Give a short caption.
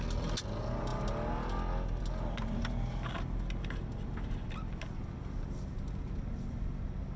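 Cabin sound of a turbocharged C5 Corvette's V8 idling low and steady as the car creeps forward.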